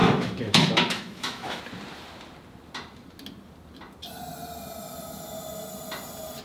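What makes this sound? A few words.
jeep engine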